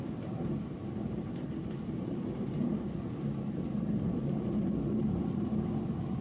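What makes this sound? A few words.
thunder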